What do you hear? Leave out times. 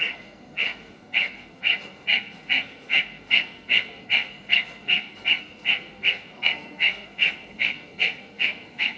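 Kapalbhati breathing: a long run of short, sharp forced exhalations through the nose, forceful but light rather than strained.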